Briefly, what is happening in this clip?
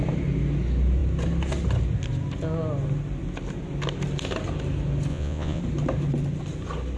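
Plastic hair-dryer nozzles, a paper leaflet and a cardboard box being handled, giving scattered light clicks and rustles over a steady low hum, with a few soft spoken sounds.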